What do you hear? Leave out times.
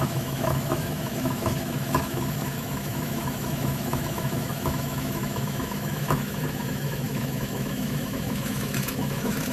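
Mini meat grinder running with a steady low hum as it grinds candy-coated chocolates, with scattered small cracks and clicks.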